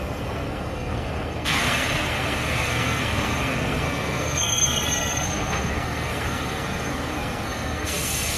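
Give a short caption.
British Rail Class 08 diesel shunter running with a steady low rumble.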